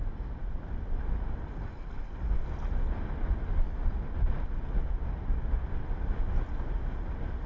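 Wind buffeting the microphone of an exposed outdoor camera: a gusty low rumble over a steady hiss.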